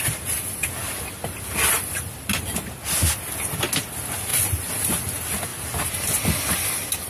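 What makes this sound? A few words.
clicks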